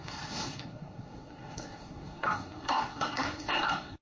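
A short soft rustle as chopped nuts are tipped into a stainless steel bowl. About two seconds in, a metal spatula starts scraping and clinking against the bowl several times, stirring them into the melted chocolate.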